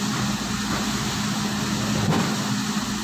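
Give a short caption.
Steady whir of a kitchen range hood fan over food sizzling in a frying pan.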